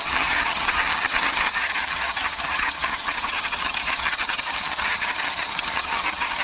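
Plastic toy double-decker bus pushed by hand along rough concrete, its wheels rolling with a steady gritty rasp made of many fine ticks.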